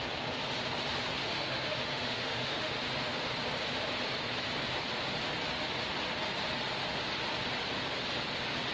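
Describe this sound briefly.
Many power looms running together in a weaving shed: a loud, steady, even din with no distinct beats standing out.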